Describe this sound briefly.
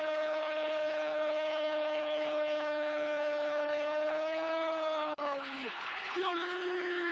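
Argentine TV football commentator's long held shout of "gol" for a goal just scored.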